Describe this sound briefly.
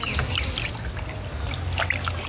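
Hands washing cut fish pieces in water in a clay pot: irregular sloshing, splashing and dripping, with scattered sharp clicks and knocks as the pieces are handled and set down in clay pots.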